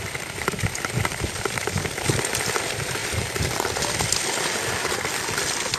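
Tour skate blades scraping and gliding over natural ice: a steady hiss with many small clicks and ticks of blades and poles on the ice.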